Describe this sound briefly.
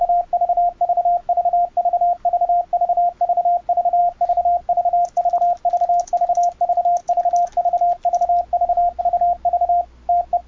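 Machine-sent Morse code from fldigi: a single steady tone of about 700 Hz keyed rapidly into dots and dashes, returning over a Mumble internet voice loopback. A couple of pops come through in the return audio, a sign that the 10 ms audio-per-packet setting is too short for this setup.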